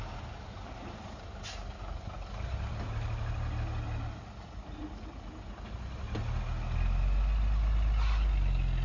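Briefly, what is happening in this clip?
Heavy diesel engine of construction machinery running steadily.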